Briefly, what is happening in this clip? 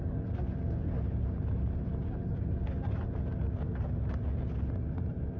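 A vehicle driving: its engine runs steadily under a constant low drone of road noise, with a few faint knocks.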